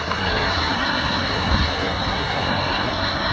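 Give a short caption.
City street traffic noise, a steady wash of passing cars.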